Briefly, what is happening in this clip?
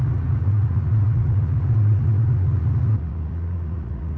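A 9th-generation Honda Civic Si's 2.4-litre four-cylinder with an aftermarket downpipe and exhaust, heard inside the cabin as a loud, steady low drone at highway speed.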